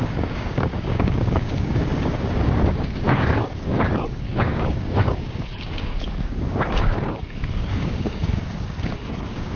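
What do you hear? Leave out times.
Wind rushing over a chest-mounted action camera's microphone on a fast mountain bike descent, mixed with the tyres rolling over dirt and the Trek Slash rattling over bumps.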